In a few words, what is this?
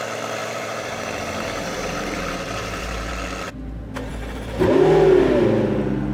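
car engine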